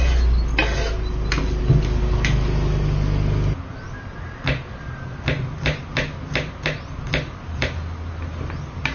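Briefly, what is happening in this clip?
Kitchen knife slicing garlic cloves on a bamboo cutting board: sharp, irregular knocks of the blade striking the wood, often several in quick succession.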